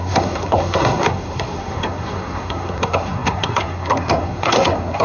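Small padlock clicking and rattling against the outboard motor's metal clamp-screw handles as it is looped through them, with a louder cluster of clicks near the end as the lock is snapped shut.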